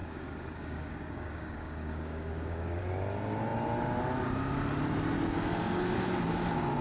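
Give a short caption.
Motorcycle engine pulling at low revs.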